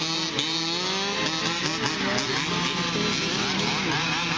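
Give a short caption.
Several 1/5-scale gas RC cars' small two-stroke engines racing, their pitches rising and falling over one another as the drivers work the throttles.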